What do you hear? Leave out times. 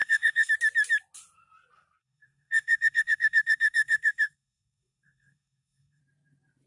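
An iora (sirtu) singing close by. A few short whistled notes come first.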